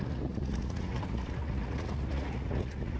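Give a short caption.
Wind rushing over the microphone of a mountain bike speeding down a dirt trail, with tyre noise and many small knocks and rattles from the bike over bumps.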